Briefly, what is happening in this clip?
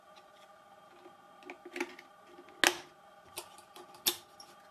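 AA batteries clicking and knocking into a handheld multimeter's plastic battery compartment: scattered sharp clicks.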